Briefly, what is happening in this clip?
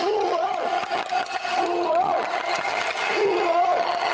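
A basketball bouncing on an indoor court during live play.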